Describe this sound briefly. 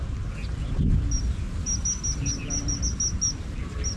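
Small songbird calling over a steady low wind rumble on the microphone: scattered high chirps.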